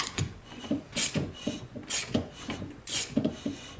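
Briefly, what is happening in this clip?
Honda CB750 transmission turned by hand through its gears in the freshly closed crankcase.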